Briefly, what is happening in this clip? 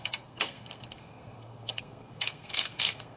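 Ratchet wrench with a 27 mm socket clicking in short, irregular runs, with separate clinks of metal on metal, as the socket is fitted to the suspension fork's top cap and the cap is backed off.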